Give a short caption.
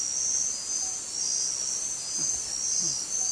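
A chorus of night-calling rainforest insects: a steady, high chirring in even pulses at two pitches that alternate with each other.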